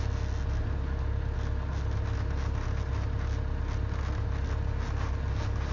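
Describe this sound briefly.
Tractor engine running steadily while it drives a round-bale wrapper turning a bale in plastic film.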